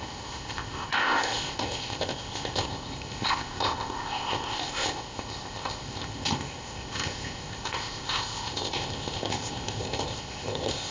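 A plastic Blu-ray case is handled and opened. About half a second in there is one sharp, loud snap, like the case's latch coming open. After it come many small, irregular clicks and taps as the case, the paper insert and the disc hubs are handled.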